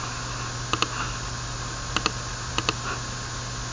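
Computer mouse clicking: a single click about a second in, then two quick pairs of clicks a little after two seconds and near three seconds, over a faint steady hum.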